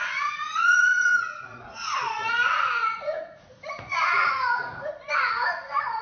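Toddler crying, four long, high-pitched wails one after another, the first about two seconds long, rising and then falling.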